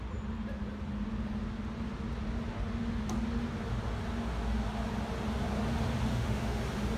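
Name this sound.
traffic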